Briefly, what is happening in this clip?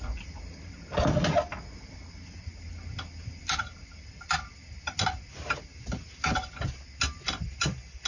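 Irregular sharp clicks and clinks of cooking at a frying pan, coming in loose clusters, over a low steady hum.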